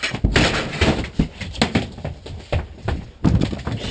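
Two people scuffling: a rapid, irregular run of thumps and knocks as bodies hit each other, the furniture and the floor.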